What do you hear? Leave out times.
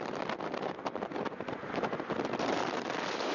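Wind buffeting the microphone at an open car window while the car drives at road speed, mixed with the car's road and tyre noise.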